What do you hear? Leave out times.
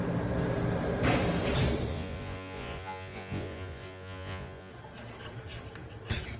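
Metal spatulas scraping across and knocking against the stainless-steel cold plate of a rolled-ice-cream pan.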